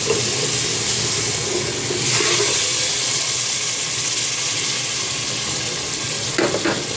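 Sliced onions sizzling in olive oil in an aluminium pot while canned whole peeled tomatoes are poured in, with a louder rush of sizzle about two seconds in. Two sharp knocks near the end.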